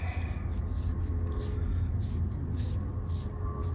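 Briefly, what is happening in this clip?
Light clicks and clinks of small metal parts from a disassembled Saginaw power steering pump being handled, over a steady low hum.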